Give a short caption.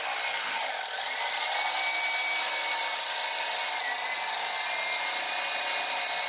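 Electric fillet knife running as it cuts through a jack, its motor whine dipping slightly now and then under load.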